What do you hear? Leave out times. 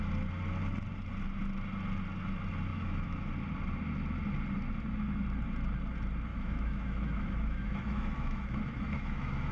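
Motorcycle engine running while riding along, recorded from on the bike. The sound is loud and steady, and the engine pitch rises briefly a few times through the bends.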